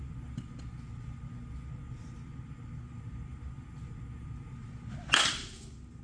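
A bat hitting a pitched baseball: one sharp, loud crack near the end, followed about a second later by a second, softer hit.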